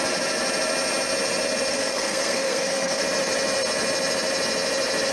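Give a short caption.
Milling machine table power feed motor traversing the table at a steady whine.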